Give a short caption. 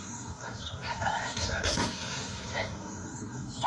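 Punches landing on a hanging heavy bag: an irregular string of sharp hits, some in quick flurries of two or three. Short voice sounds and children's voices come and go behind them.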